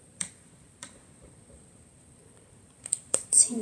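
Rubber loom bands snapping against fingers as they are stretched and pulled over one another: a sharp click about half a second in, another a second in, then a quick cluster of clicks near the end.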